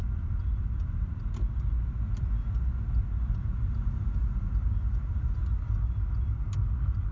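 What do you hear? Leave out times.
Steady low road and engine rumble heard inside the cabin of a moving Volkswagen Polo.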